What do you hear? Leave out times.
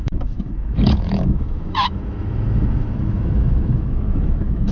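Pickup truck engine running under varying throttle while plowing snow, its drone rising and falling in pitch, with scattered sharp clicks and knocks over it.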